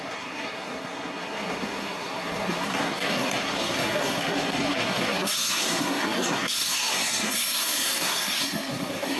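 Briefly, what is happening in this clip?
SBB Re 460 electric locomotive hauling double-deck IC2000 coaches slowly through curved station pointwork.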